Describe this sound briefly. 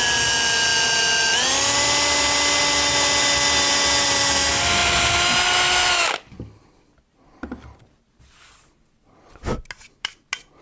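Cordless drill running and boring small holes into jarrah hardwood.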